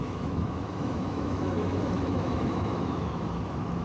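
Steady rumbling room background noise with a faint low hum. It carries on evenly through a pause in the talk.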